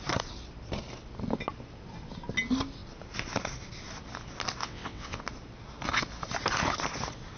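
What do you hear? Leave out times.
Paper notes being handled and unfolded: irregular rustling and crinkling.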